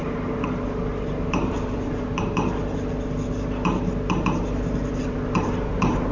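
Stylus tapping and scraping on the glass of an interactive display as a word is handwritten: a run of faint, irregular ticks, over a steady low hum.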